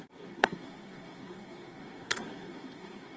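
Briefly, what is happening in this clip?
Sparse keystrokes on a computer keyboard.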